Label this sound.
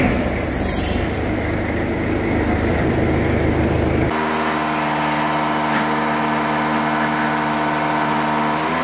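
forklift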